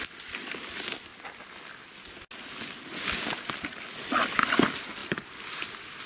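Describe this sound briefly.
Dry grass and stalks rustling and crackling irregularly as someone moves through them and parts them by hand.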